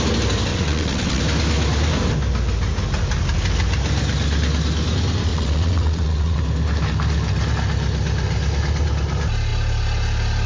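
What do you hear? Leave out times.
Pickup truck engine idling steadily.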